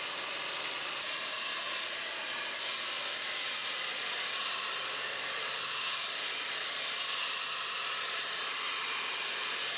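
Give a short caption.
Birchmeier AS 1200 battery-powered spray blower running steadily: a loud rush of air with a high, steady fan whine.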